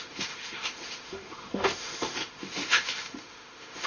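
Bang & Olufsen Beosound 9000 CD changer mechanism working: a string of irregular clicks mixed with short squeaky whirs.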